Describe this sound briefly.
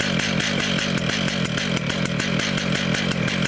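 Chainsaw running at high revs.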